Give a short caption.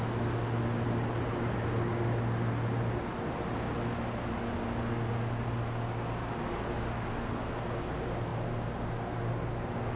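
Standing electric commuter train humming steadily from its onboard equipment, a low hum with fainter higher overtones that swells and eases a few times.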